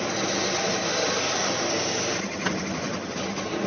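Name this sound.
scroll saw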